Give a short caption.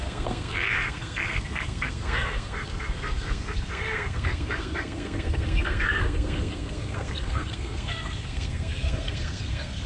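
Waterfowl calling in several runs of rapid, harsh, pulsed calls, over a steady low rumble.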